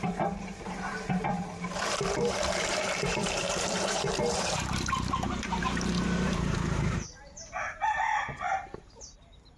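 Hand pump being worked, its handle knocking, then water gushing and splashing into a metal bucket; the water sound cuts off suddenly about six and a half seconds in. A rooster then crows once.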